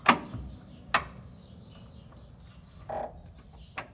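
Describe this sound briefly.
Steel wrench clicking and clinking on the nut of an upper control arm eccentric cam bolt as it is turned in short strokes and repositioned, with a couple of brief squeaks. Turning the eccentric shifts the arm to adjust camber and caster.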